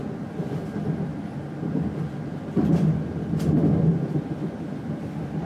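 Cercanías commuter train running along the track, heard from inside the carriage: a steady rumble of wheels on rails that swells louder about two and a half seconds in and eases off again, with a few sharp clicks scattered through.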